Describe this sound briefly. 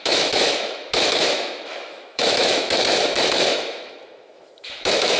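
Close-range semi-automatic rifle fire in quick pairs and short strings of shots, about seven strings with short pauses between them, each string trailing off in echo.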